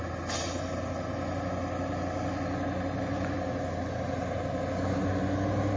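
Diesel engine of a loaded Mitsubishi Fuso truck pulling steadily uphill on gravel, getting louder as it approaches.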